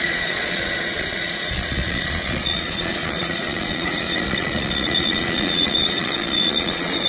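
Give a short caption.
A 5-inch gauge live-steam B1 locomotive running along miniature railway track, a steady high squeal and hiss over its running noise.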